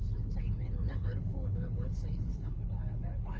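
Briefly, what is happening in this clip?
Steady low road and engine rumble inside the cabin of a moving car, with quiet talking over it.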